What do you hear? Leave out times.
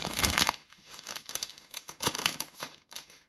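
A Panini NBA Flux basketball card pack being torn open by hand.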